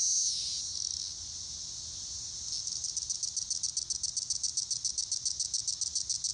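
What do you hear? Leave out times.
Brood X periodical cicadas calling.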